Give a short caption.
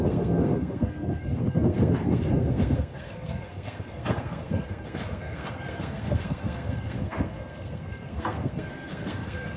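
Container freight train's loaded flat wagons rolling past on steel rails.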